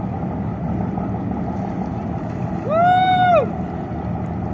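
Steady low hum of boat engines running on the water. About three seconds in, one loud, drawn-out call rises in pitch, holds and falls away.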